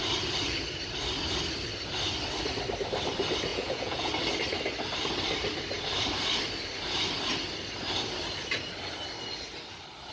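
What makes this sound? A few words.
freight train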